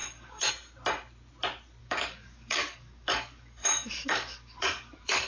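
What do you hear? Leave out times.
A toddler banging an object against something hard.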